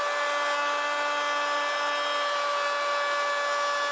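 Handheld electric router running at a steady high speed as it trims a board's edge flush along a straightedge: a constant whine with a noisy cutting hiss.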